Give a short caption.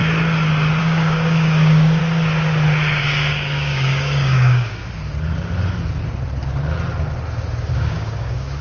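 Four-wheel-drive vehicle engines running under load off-road.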